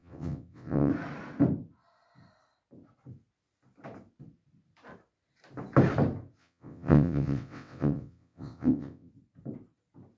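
A string of knocks and thumps from a wooden chair being moved and sat on, with the sitter shifting on the seat. The loudest clusters come about a half to one and a half seconds in and again about five and a half to eight and a half seconds in.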